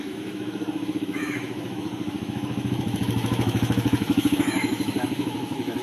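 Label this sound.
engine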